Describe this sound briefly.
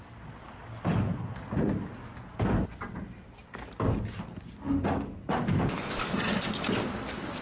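Stainless-steel stall tables being handled and set down on pavement.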